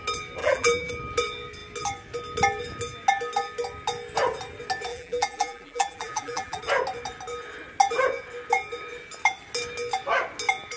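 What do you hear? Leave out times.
Large cowbells worn by costumed devils, clanging unevenly: many irregular strikes over steady ringing tones.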